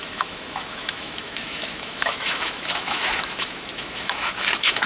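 Footsteps crunching in packed snow, with scattered light clicks that come more often near the end.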